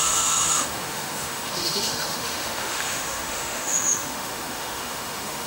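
Small electric motor of an RC model boat whining steadily, cutting off suddenly about half a second in. Then a few short, high bird chirps over quiet pond ambience.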